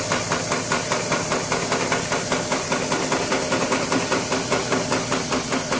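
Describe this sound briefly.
Extra-heavy-duty programmable pattern sewing machine stitching through five plies of 4 mm nylon webbing sling. Its needle strokes make a fast, even mechanical knocking over a steady hiss, with no pause.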